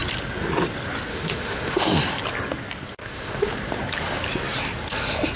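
People eating a meal: soft chewing and mouth sounds with scattered small clicks and ticks, and a short sound falling in pitch about one and a half seconds in.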